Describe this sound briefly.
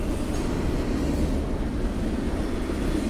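Freight train of double-stacked container cars rolling across a rail bridge: a loud, steady rumble and clatter of wheels on the rails.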